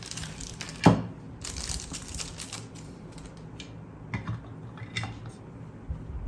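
Small hardware being handled on a desk: plastic parts bags crinkling, and hard plastic parts and screws clicking and knocking. The loudest knock comes about a second in, and there is a dull thump near the end.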